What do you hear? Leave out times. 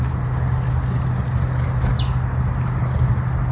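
House sparrows and a common myna pecking at cooked rice on concrete: light tapping of beaks and a few short, falling chirps, over a steady low hum.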